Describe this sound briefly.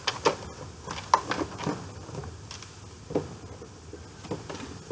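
A VHS cassette and its cardboard sleeve being handled, with irregular clicks, taps and rustling of plastic and card.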